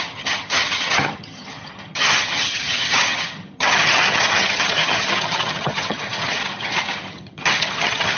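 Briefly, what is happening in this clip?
Aluminium foil being crinkled and pressed down over a baking dish.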